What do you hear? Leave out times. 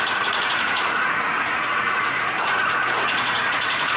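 iRobot Create robot's drive motors and wheels whirring with a fast, even rattle as it rolls along a taped path.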